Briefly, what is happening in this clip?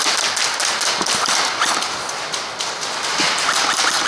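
Airsoft guns firing in runs of rapid, sharp cracks.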